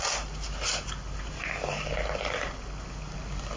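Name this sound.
cat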